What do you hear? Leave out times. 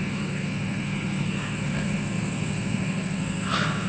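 A motor or engine running steadily with a low hum.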